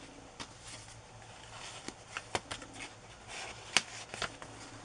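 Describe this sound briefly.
Paper rustling and light scattered clicks and taps as cut-out paper pieces and the pages of a handmade junk journal are handled.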